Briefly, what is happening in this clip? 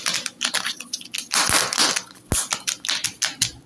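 Plastic Kinder Joy egg shells and foil candy wrappers crinkling, rustling and clicking together as hands rummage through a pile of them, in bursts with short pauses.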